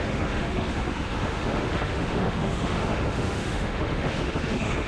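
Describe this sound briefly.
Steady rush of air buffeting the microphone, a loud low rumble that doesn't let up, with faint voices talking in the background.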